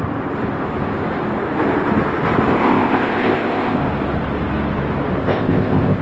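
Street traffic noise, with a passing vehicle swelling from about two seconds in and fading again a few seconds later.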